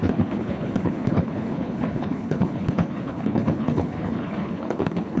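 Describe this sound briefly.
Fireworks display: aerial shells bursting in rapid succession, a continuous run of booms and sharp cracks with no break.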